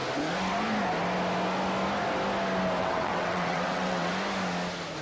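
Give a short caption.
Rally car engine running hard at high revs on a gravel stage, with the revs dropping and picking up again at gear changes.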